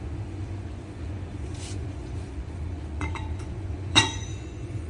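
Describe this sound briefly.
Steel clutch parts being handled.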